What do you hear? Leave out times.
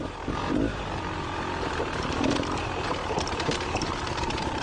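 Dirt bike engine running continuously while riding a rough single track, the throttle rising and falling, with a few brief louder bursts.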